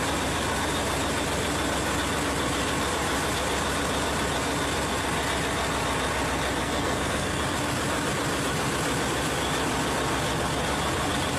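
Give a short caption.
Heavy mining machinery running steadily: a large haul truck's diesel engine idling while a Cat 7495 electric rope shovel loads it.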